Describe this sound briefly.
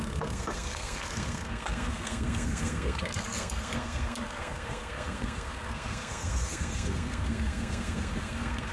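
Riding noise of a Carrera Kraken bicycle heard from a handlebar-mounted phone: a steady low rumble of wind and tyres on the pavement, with a few sharp clicks and knocks.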